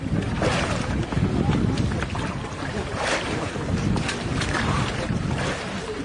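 Water splashing in an ice hole as a bather dunks under and comes back up, with wind rumbling on the microphone.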